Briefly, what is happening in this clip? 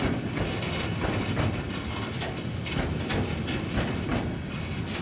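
Timber-loaded open freight wagons rolling past steadily, their wheels clattering and clicking in a constant rapid stream of knocks over the rail joints.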